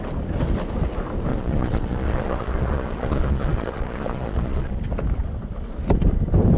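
Wind buffeting the microphone over a rough rumble, with scattered clicks and knocks that grow louder near the end.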